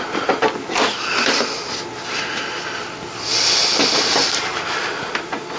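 Hands working at the back cover of a De'Longhi coffee machine to slide it off. A sharp knock comes about a second in, then a lighter tap, then a soft rustling scrape.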